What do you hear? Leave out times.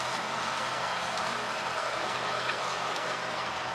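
Massey Ferguson 3070 tractor running steadily at slow working speed, with the steel tines and frame of a Nicholson scruffler rattling continuously as they are dragged through the soil.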